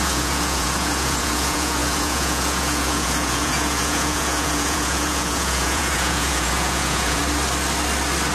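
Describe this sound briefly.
Diesel engine of a Belarus (MTZ) tractor running steadily at working speed, heard from the driver's seat as it drives across a field.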